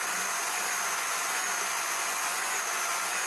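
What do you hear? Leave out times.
Electric power tools cutting and shaping doussie hardwood: a steady high-pitched whine with slightly wavering pitch, heard as several short clips joined by abrupt changes.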